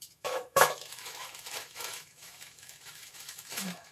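Plastic mailer packaging being pulled open and crinkled by hand, with two sharp rustles in the first second, then softer, steady crinkling.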